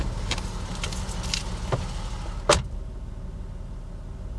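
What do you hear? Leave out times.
Car engine idling, heard from inside the cabin as a steady low rumble.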